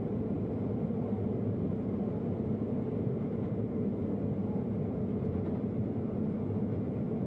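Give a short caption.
Case IH Axial-Flow combine running steadily while its unloading auger discharges oilseed rape into a grain trailer alongside: a loud, even mechanical drone with a constant hum.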